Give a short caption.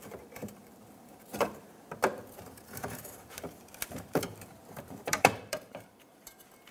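Irregular clicks, taps and clinks of hand-tool work on a fuel tank strap: a pry bar working the plastic retainer buttons off the strap, and the strap being handled.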